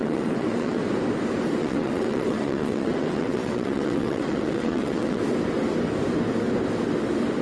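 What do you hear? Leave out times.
Steady low background rumble with no rhythm.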